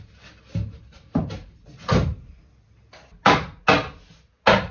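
A hammer striking a plywood board: a few soft knocks as the board is fitted by hand, then four sharp hammer blows in the second half.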